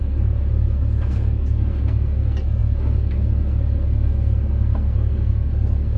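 A steady low hum, with a few faint light knocks as wooden folding chairs are lifted and handled.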